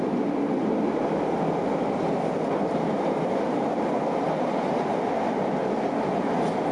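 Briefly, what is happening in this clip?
Interior noise of a CTA Blue Line rapid-transit car running at steady speed: wheels on the rails and undercar equipment, an even, unbroken noise.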